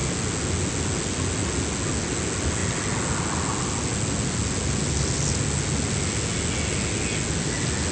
zooming on a cricket, long sustain chirp
Polska, European Union, 5 July 2013